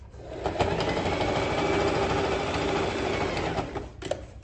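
Singer sewing machine stitching a seam at a steady fast speed. It starts about half a second in and stops a little before four seconds, followed by a couple of light clicks.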